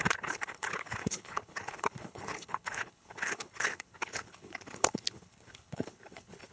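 Small screws being backed out of the back of a Commodore 64 keyboard with a screwdriver and set down on the table: faint scratching and light clicks, with one sharper click about four and a half seconds in.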